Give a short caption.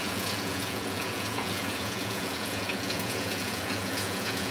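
Marinated chicken legs frying in oil in a pan, a steady sizzling and bubbling as they cook in the liquid the chicken has released.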